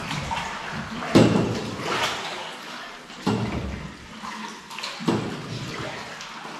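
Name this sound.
rowing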